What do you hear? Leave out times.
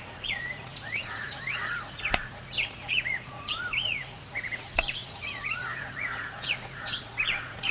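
Many small birds chirping in a dense, continuous chorus of short, quick calls, over a steady low hum, with a few faint clicks.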